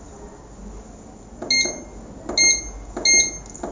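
Bread machine's control panel beeping four times in short, even tones, each beep a button press while its programme is being set.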